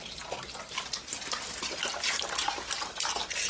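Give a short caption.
Two dogs, an Akita and a small dog, eating juicy yellow watermelon from steel bowls: wet chewing and slurping with irregular smacks and clicks.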